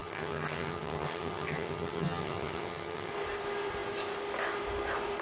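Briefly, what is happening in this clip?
Spatula stirring red onions and diced red pepper in a frying pan: scraping with a few sharp knocks against the pan, over a steady low hum.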